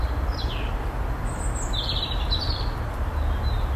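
A few short songbird chirps, a falling call about half a second in and a cluster of higher chirps around two seconds, over a steady low rumble.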